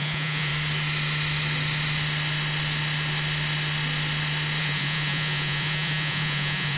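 Belt grinder running steadily: an even electric-motor hum under a constant hiss from the abrasive belt.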